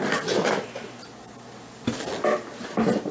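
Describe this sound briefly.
Cardboard shipping box being handled and shifted on a tabletop: irregular scrapes and scratches of cardboard with several sharp knocks, broken by short quiet gaps.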